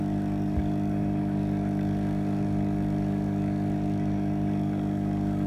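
Aquarium pump humming steadily and faintly, a constant electric drone.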